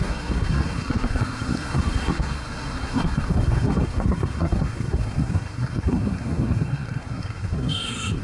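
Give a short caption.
Small motorcycle engine running while riding, with heavy wind buffeting the microphone.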